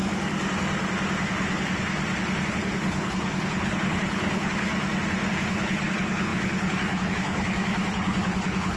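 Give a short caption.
Diesel locomotive AGE 36009 pulling the Pak Business Express out of the station, its engine a steady low drone.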